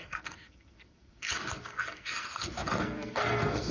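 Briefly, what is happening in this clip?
Paper rustling as a page of a large picture book is turned and smoothed flat.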